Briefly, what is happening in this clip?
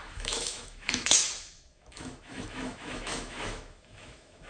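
Thick gold slime loaded with metallic mica powder being kneaded and pressed against a tabletop: irregular sticky squishes, rubs and taps.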